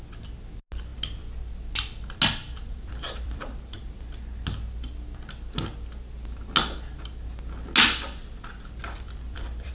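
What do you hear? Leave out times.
Plastic LEGO pieces clicking and snapping together under the fingers as they are pressed into place: irregular small clicks with a few sharper clacks.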